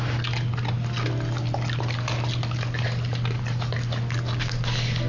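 Boston terriers chewing dog treats: a run of short, quick clicks and smacks over a steady low hum.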